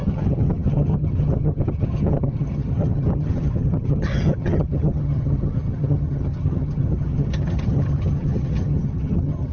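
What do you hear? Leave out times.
Rumble of a moving vehicle with wind buffeting the phone's microphone at an open window.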